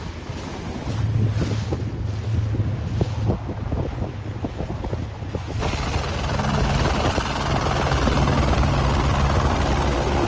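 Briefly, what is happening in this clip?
Wind buffeting the microphone over waves and spray at sea.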